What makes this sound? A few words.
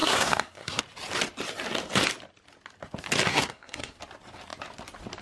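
wrapping paper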